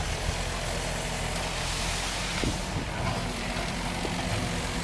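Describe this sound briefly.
Tractor engine running steadily, with a low engine drone and a hiss of noise over it.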